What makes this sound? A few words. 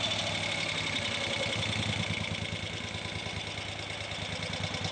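motorcycle engine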